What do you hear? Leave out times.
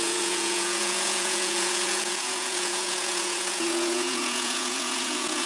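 Bosch jigsaw running steadily, its blade cutting a curved line through 15 mm plywood.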